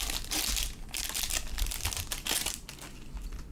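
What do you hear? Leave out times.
A foil trading-card pack being torn open and crinkled in the hands.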